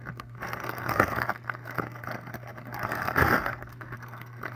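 Clear plastic packaging crinkling and crackling as it is pulled and torn open by hand. It comes in irregular bursts, loudest about a second in and again around three and a half seconds in.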